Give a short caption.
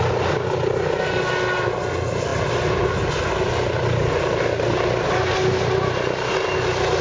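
RAH-66 Comanche helicopter in flight, its rotors and twin turboshaft engines running.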